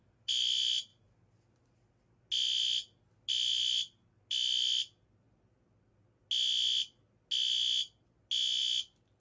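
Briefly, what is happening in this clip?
Fire alarm horn strobe, set off by the manual pull station, sounding the temporal-three evacuation pattern.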